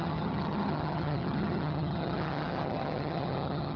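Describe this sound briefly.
A pack of dirt-track stock cars racing on an oval, several engines running hard at once, loud and continuous, their pitch rising and falling as the cars go round.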